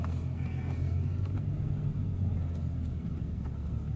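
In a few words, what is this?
car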